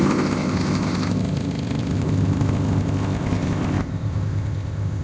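Single-cylinder engine of a gas walk-behind lawn mower running steadily at constant speed as the mower rolls away on its own. It grows fainter in two steps, about half a second in and again about three and a half seconds in.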